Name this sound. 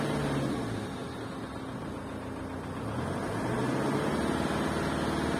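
diesel engine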